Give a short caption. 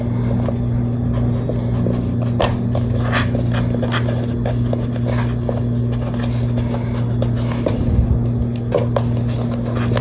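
Sculpting tools working on Sculpey polymer clay: faint scraping and scratching.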